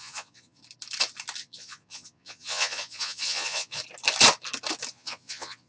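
Plastic trading-card pack wrappers being torn open and crinkled by hand, with cards sliding against each other: a string of short rustles, a longer tearing stretch in the middle and the sharpest rip about four and a half seconds in.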